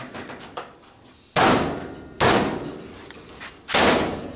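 Four heavy blows struck on a Ford Model A's steel rear body panel, each ringing out briefly, the last two close together. The panel is being beaten to shift it into line with the quarter panel and rear crossmember.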